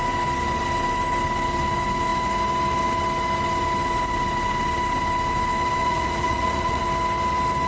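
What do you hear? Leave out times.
Helicopter in flight heard from inside the cabin: steady engine and rotor noise with a high, steady whine.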